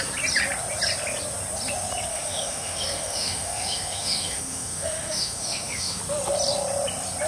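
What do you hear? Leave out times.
Birds chirping and calling throughout, many quick high chirps over lower repeated warbling calls, with a steady high-pitched drone underneath.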